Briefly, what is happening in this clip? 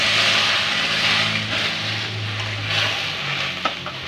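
Water hitting daliya (broken wheat) roasted in hot ghee in a kadhai, sizzling loudly and slowly dying down as the pan cools, while the mixture is stirred with a steel spatula.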